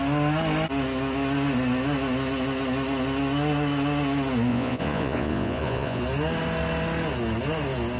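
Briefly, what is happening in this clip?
Husqvarna 3120XP two-stroke chainsaw running hard as it cuts through a thick trunk, its pitch wavering under load.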